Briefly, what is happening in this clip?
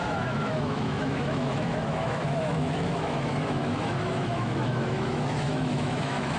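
Dirt-track race car engines running and revving as the cars circle the oval, a steady loud din with rising and falling pitch.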